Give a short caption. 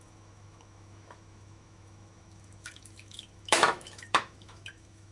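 Raw chicken breast being rinsed by hand in water and white vinegar in a ceramic bowl: wet splashes and drips, with scattered sharp clinks against the dish.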